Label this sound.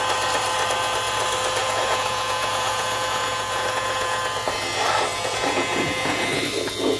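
gearbox motor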